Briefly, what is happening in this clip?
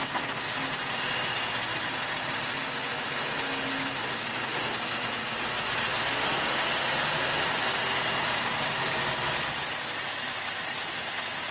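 Scania S520 truck's V8 engine running steadily, a continuous drone with no change in pitch.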